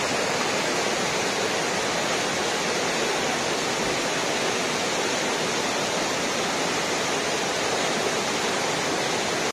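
Waterfall on a mountain creek, white water pouring down a rocky cascade with a steady rushing sound. It cuts off abruptly near the end, followed by a couple of sharp clicks.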